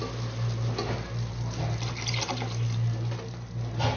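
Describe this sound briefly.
Milk being poured into a pan of bubbling vermicelli and sago syrup, a running, splashing pour. The ladle knocks against the pan a few times over a steady low hum.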